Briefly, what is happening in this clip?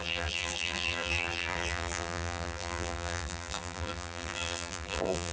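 A flock of house crows calling on and off, with some wing flapping.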